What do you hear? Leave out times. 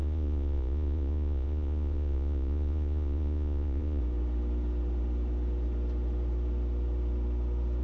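Loader's diesel engine running steadily at a constant pitch, heard from inside the cab while it spreads crushed concrete.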